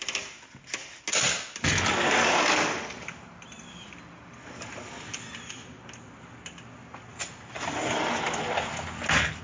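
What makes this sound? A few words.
sliding door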